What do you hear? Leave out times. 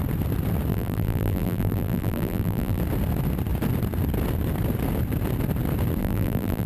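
Honda Varadero V-twin motorcycle engine running at road speed, under steady wind rush on the microphone.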